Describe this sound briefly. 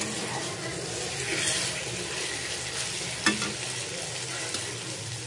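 Chicken pieces in masala sizzling and frying in a steel kadai, with a metal spatula stirring and scraping against the pan, clicking and knocking at irregular moments over the steady sizzle.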